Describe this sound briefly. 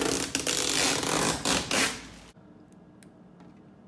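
Blue protective plastic film being peeled off a new GE dryer's control panel.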